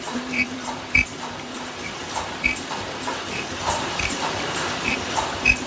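Automatic face-mask production line running at its mask stacking and output unit: a mechanical hum that comes and goes, with short high chirps repeating every half second or so. Sharper knocks come about every second and a half as the machine cycles.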